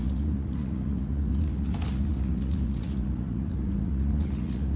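A steady low machine hum, with scattered brief rustles and crinkles of paper and foil as flatbread is pulled from a basket.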